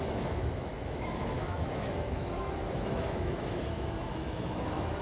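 E531 series electric commuter train pulling into the platform, running steadily with a rumble of wheels on rail and light clacks over the rail joints.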